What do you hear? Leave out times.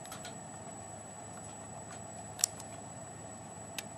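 Hands handling a small plastic PDA, the Agenda VR3.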